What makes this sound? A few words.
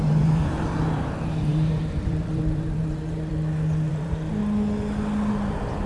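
bicycle ride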